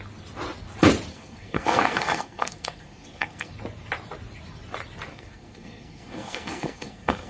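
Hands pressing and working chunky bark potting mix into a terracotta pot around an orchid: scratchy rustling and small clicks of bark pieces, with one sharp knock a little under a second in.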